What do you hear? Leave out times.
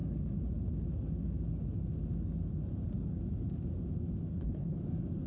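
Jet airliner cabin noise during the climb after takeoff: a loud, steady low rumble of the engines and rushing air, heard from inside the cabin.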